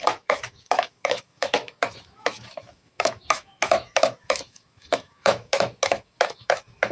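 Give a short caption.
A metal spoon stirring a thick white cream mixture in a plastic bowl.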